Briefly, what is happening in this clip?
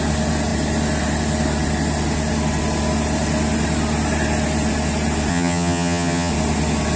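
Steady, unchanging low diesel hum of a stopped passenger train's engines idling. The train is hauled by a CC 206 diesel-electric locomotive and is standing held at a signal.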